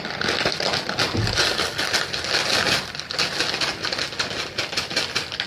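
Plastic packaging crinkling and crackling as it is handled, a dense run of small crackles.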